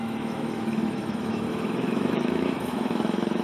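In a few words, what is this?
level crossing bell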